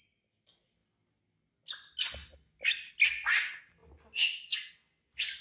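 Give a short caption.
A baby monkey screaming in a rapid series of short, shrill cries, the sound of a frightened infant.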